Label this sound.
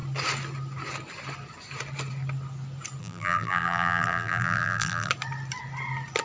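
rooster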